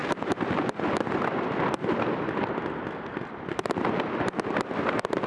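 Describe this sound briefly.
Large fireworks display: a dense, continuous barrage of shell bursts and crackling bangs.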